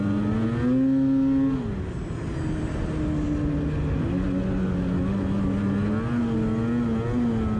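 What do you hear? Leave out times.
Polaris Switchback Assault two-stroke snowmobile engine running at a steady trail cruise.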